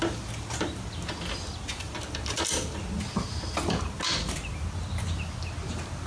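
A few scattered sharp clicks and knocks, two louder ones about two and a half and four seconds in, over a low steady hum: metal tools and parts being handled during a motorcycle rear-shock install.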